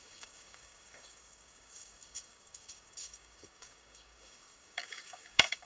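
Scattered small clicks and rustles of hands working around a small wood-burning stove, then one sharp knock near the end.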